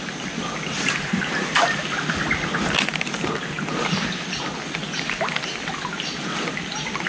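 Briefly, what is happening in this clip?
Fight with a hooked mangrove jack on a baitcasting reel: the reel being wound against the fish, with water splashing and a few sharp clicks.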